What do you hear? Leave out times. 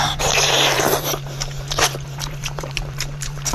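Close-miked chewing of spicy roast pork ribs.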